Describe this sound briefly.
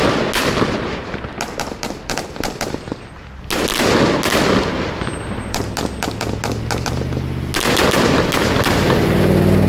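A 49-shot 500 g firework cake firing in waves of shots.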